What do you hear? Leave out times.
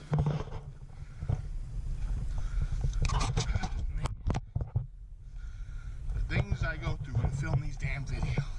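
Footsteps crunching on a gravel dirt road, with wind rumbling steadily on the microphone.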